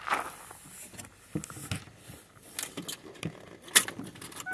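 Car keys jangling with small clicks and rustles of someone getting into a car's driver's seat, and a sharp click about four seconds in. A steady tone starts just before the end.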